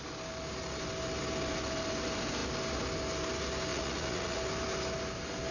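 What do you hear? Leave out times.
Vaporetto water bus underway on open water: a steady engine drone with wind and water noise.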